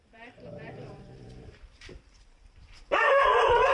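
A Chippiparai puppy yapping and barking aggressively, with short yips in the first second; about three seconds in a much louder, drawn-out bark or yelp breaks out and runs on.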